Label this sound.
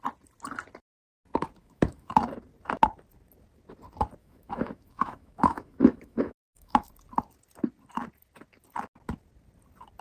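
chewing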